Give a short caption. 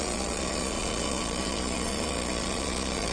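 Portable band sawmill's gasoline engine running steadily while its band blade saws along a tulip poplar log.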